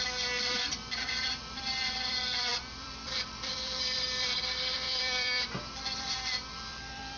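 Handheld rotary tool running at high speed, its bit grinding the arc-burnt high-voltage output terminals of a fence charger's circuit board to clean them and widen the gap. The steady whine is broken briefly a few times as the bit bears on the metal, then stops near the end.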